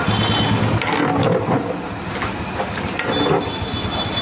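Busy street background noise with scattered sharp clicks and clatter, and a brief high, horn-like tone near the end.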